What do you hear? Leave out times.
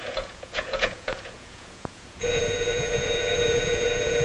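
Rotary telephone dial clicking as a number is dialled.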